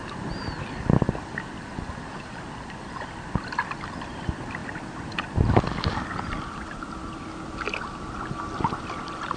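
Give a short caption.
Small ripples of shallow water lapping and splashing right at the microphone at the waterline, with many irregular small splashes and drips. A faint steady hum runs underneath.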